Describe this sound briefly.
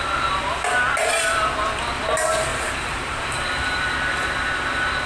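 Spoon clinking and scraping against a small saucepan while scooping meatball soup.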